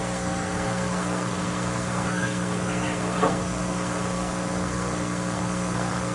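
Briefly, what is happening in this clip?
Steady electrical mains hum.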